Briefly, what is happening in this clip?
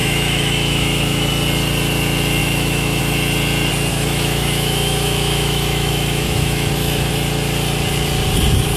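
Small engine of a portable generator running steadily at a constant speed, powering the cutting tool for the steel pipe, with a few light knocks.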